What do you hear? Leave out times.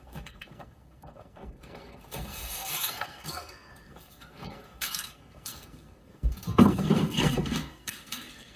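Metal clinking and rattling as knitting-machine weights and the cast-on comb are taken off the work between the beds, in a few short spells of clatter.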